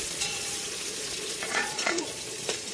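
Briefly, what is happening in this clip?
Sliced onions frying in hot oil with whole spices in a steel pot, a steady sizzle.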